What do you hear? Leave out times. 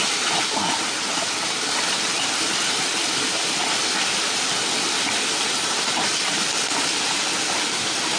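Steady rush of running water from a jungle stream.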